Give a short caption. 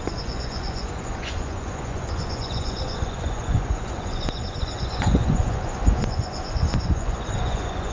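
Night insects singing together.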